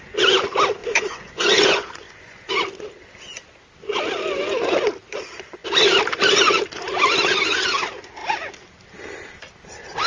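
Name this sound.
RC car motor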